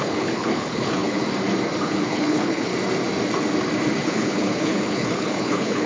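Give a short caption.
HO scale Märklin model trains running along the layout's metal track, giving a steady rolling rumble of wheels and motors.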